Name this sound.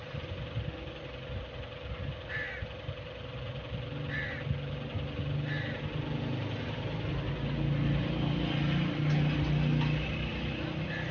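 engine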